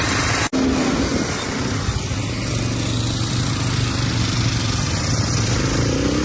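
ATV (quad bike) engines running as the quads ride along a dirt trail, with a brief cut-out about half a second in. The engine note rises and grows louder near the end.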